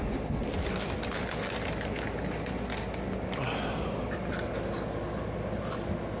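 Crinkling and crunching from a bag of Flaming Hot Cheetos being handled and the chips eaten, in quick crackly clicks. The clicks come in two clusters, one about a second in and another around five seconds in.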